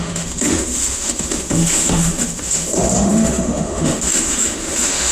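Cardboard shipping box being handled and opened by hand: scrapes, taps and rustles of cardboard and packing tape, with a rising rasp near the end. A brief pitched sound about two and a half seconds in.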